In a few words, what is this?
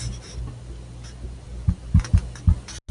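stylus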